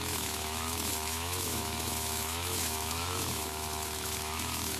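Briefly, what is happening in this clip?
Husqvarna 542RBS backpack brushcutter's two-stroke engine running at high revs, its note wavering up and down as the 3.5 mm nylon line cuts through thick grass, with a constant hiss from the cutting.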